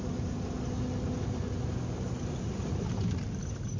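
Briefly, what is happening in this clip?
Cessna Turbo 210's turbocharged six-cylinder engine and propeller droning steadily, heard from inside the cabin.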